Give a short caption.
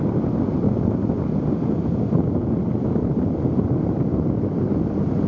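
Wind buffeting the camera microphone: a steady, unbroken low rumble.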